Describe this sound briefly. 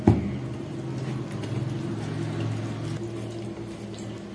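Chicken curry being poured from a glass bowl onto a plate of rice.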